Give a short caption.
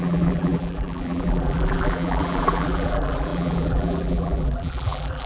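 Outdoor street ambience: a steady low noise of city traffic mixed with wind on the microphone.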